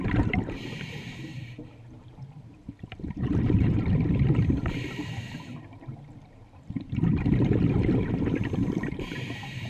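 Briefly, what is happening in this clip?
Scuba regulator exhaust bubbles heard underwater.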